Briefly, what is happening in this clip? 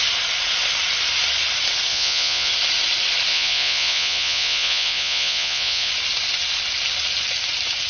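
Bata fish pieces, rubbed with salt and turmeric, frying in hot mustard oil in a wok.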